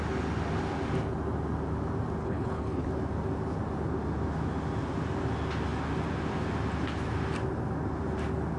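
Diesel engines of trains standing at a station platform, running at idle: a steady low rumble with a held tone in it, and a few faint clicks in the second half.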